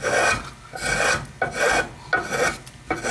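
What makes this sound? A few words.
hand plane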